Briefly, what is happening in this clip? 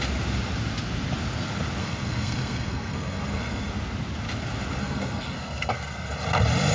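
Street traffic noise.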